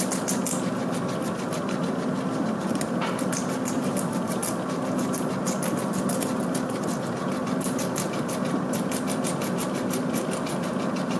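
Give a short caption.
Guinea pigs chewing hay and vegetables: a rapid, fine crunching and nibbling over a low steady hum.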